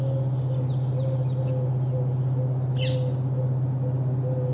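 Outdoor insect chorus of crickets or similar insects, a steady high buzzing with a repeating pulsed tone under it, over a steady low hum. A single bird chirp falls quickly in pitch about three seconds in.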